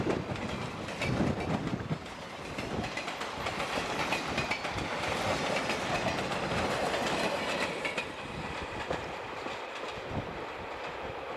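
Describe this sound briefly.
Freight train cars rolling past close, their wheels clacking and knocking over the rail joints.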